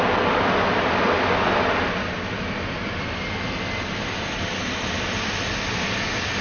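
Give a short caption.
de Havilland Canada DHC-6 Twin Otter's two turboprop engines running loud as it lands and taxis.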